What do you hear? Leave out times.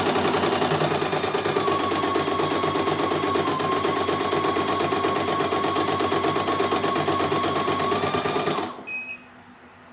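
Four short beeps from the CNY E900 embroidery machine's control panel as buttons are pressed.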